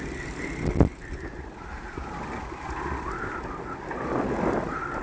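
Riding noise of a bicycle on a tarmac path: a steady low rumble with a sharp knock about a second in, and faint wavering whistle-like tones over the second half.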